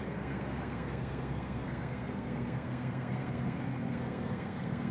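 Military armoured vehicle's engine running as it drives along a street among other traffic: a steady low engine hum under a rushing noise.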